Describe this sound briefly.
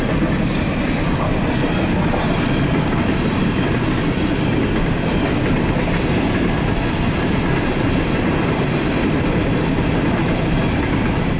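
Empty coal hopper cars of a CSX freight train rolling past at a grade crossing, a steady rumble with wheels clattering over the rail joints.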